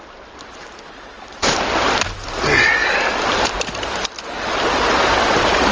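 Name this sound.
wood splitting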